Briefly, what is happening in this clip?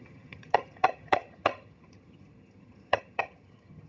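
Stainless steel pet food bowls clinking and knocking against the concrete floor as kittens eat from them: a string of irregular sharp clinks, each ringing briefly.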